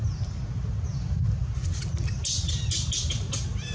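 Juvenile long-tailed macaque giving a rapid run of short, high-pitched squealing screams for about two seconds in the second half, the last call arching down in pitch: the begging screams of a young macaque demanding to nurse from its mother. A low steady rumble lies underneath.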